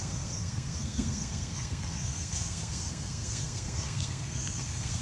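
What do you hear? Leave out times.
Outdoor ambience: a steady low rumble.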